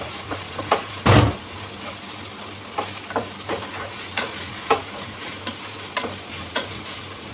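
A wooden spatula stirring chicken and carrots in a pot, knocking and scraping against the pot at irregular moments, loudest about a second in, over a faint sizzle of frying.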